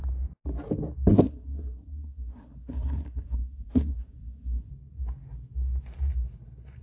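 Close handling noise from a handheld camera being moved about: rustling and scraping over a low, uneven rumble, with a loud knock about one and a half seconds in and a sharp click about four seconds in.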